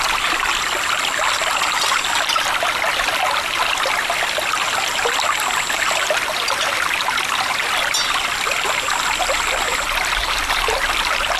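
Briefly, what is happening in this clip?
Shallow rocky stream flowing over stones, a faint, steady rushing.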